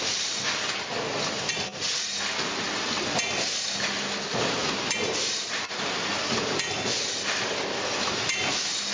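Vertical form-fill-seal packing machine running, with a steady hiss that swells about every two seconds and short clinks and clicks from its moving parts as it makes and seals bags.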